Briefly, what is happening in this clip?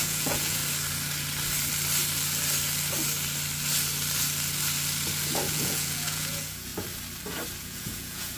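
Turkey berries sizzling as they fry in hot oil with the tempered spices and coconut, stirred in the pan.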